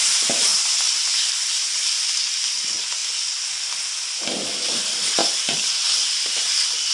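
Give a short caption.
Raw chicken pieces sizzling in hot oil and spice paste in a wok.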